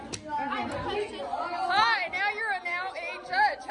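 Indistinct chatter of several girls' high voices talking over one another.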